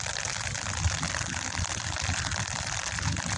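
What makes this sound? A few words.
rain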